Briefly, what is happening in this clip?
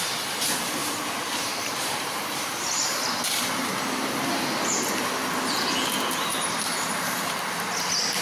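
Outdoor ambience in leaf litter: scattered rustles and small clicks of dry leaves as macaques pick through them.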